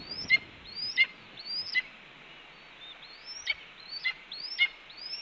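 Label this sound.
hawk chick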